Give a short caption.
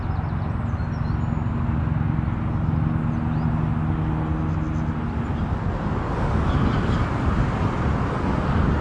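Steady background rumble of distant road traffic.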